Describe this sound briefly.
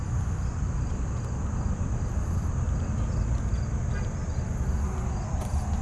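Low rumble of road traffic.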